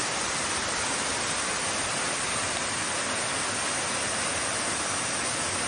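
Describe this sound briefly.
Fast-flowing waterfall cascading over sloping rock slabs: a steady, loud rush of water.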